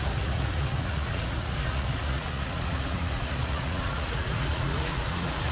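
Steady low rumble of vehicle engines running, with a faint even hiss above it and a faint murmur of voices.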